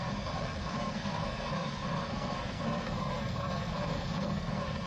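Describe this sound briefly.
Steam locomotive No. 92.2271, built by Krauss in 1919, running steadily along the line: a continuous working sound with steam hiss and a fast, even pulsing, mixed with the train rolling over the rails.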